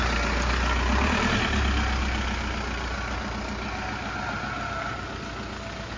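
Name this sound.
car engine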